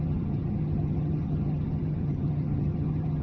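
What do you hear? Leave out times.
Steady low roar inside the cabin of a Boeing 777-300ER in flight: its GE90-115B engines and rushing air heard from a window seat behind the wing.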